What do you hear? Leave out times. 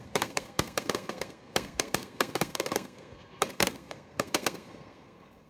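Aerial firework shells bursting in quick succession: sharp bangs with rapid crackling pops between them.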